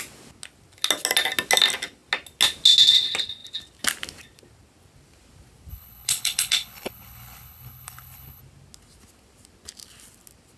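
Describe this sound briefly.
Small plastic containers being handled and opened by hand.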